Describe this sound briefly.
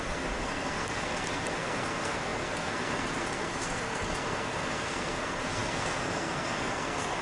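Diesel semi-truck engines idling, running steadily.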